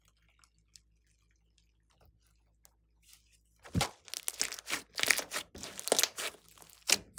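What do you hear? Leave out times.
Large mass of glossy slime, mixed with makeup and clay, being squeezed and stretched by hand.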